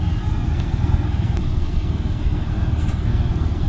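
Motorcycle engine idling steadily with a low, even hum.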